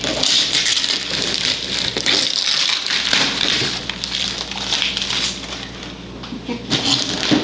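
Wrapping paper being ripped and crumpled by hand as a present is unwrapped: irregular rustling, crackling and tearing that comes in uneven bursts.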